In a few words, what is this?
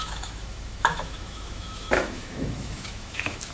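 paper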